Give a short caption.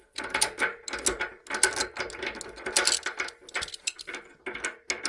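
A metal tool on a radiator valve tail, turned to wind the tail out, clicks and grates in quick runs with short pauses.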